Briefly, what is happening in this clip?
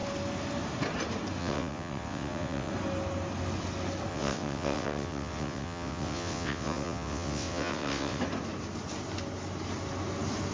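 Komatsu PC200LC hydraulic excavator running with a steady diesel hum as its bucket tears into a wooden house, with frequent cracks and crashes of breaking wood and falling debris.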